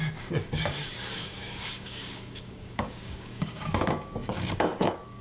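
Wooden rolling pin rolling out stiff egg-noodle dough on a board: a rubbing sound with several sharp knocks, the loudest about three, four and five seconds in.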